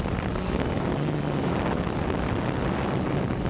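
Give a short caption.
Steady buzz of a quadcopter drone's motors and propellers, picked up by the camera mounted on the drone itself, mixed with wind noise on the microphone.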